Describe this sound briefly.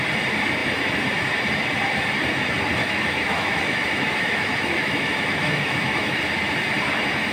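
Steady background room noise, an even hiss with no distinct events.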